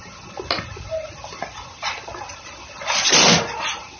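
Handling of a woven plastic shrimp-feed sack: a few light knocks, then one short, loud rustle a little over three seconds in.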